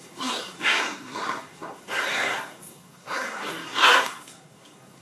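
Puppy barking in play: a run of about half a dozen short barks and yelps over about four seconds, one sliding down in pitch, the loudest near the end.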